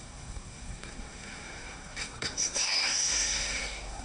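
A person's heavy breath out, a sigh, about three seconds in, fading over about a second, with a few faint clicks from handling the device before it.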